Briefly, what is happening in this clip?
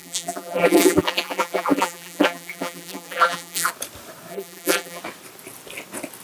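Close-miked eating sounds: a man biting and chewing mouthfuls of a dumpling hot pot meal, with many quick wet mouth clicks and smacks.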